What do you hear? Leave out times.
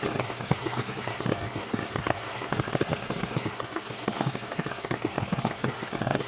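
Steady rain falling, a dense run of small drop hits over an even hiss.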